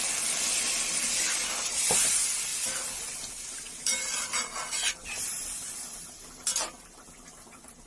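Water poured onto fried spice paste in a hot kadai sizzles loudly, the hiss dying away over about four seconds as the masala stops frying. Then a metal spatula stirs and scrapes the pan in a few short strokes.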